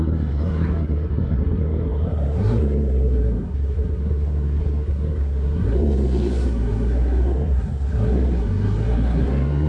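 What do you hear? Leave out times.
Kawasaki Ninja ZX-10R inline-four through a full race exhaust, heard from the rider's seat.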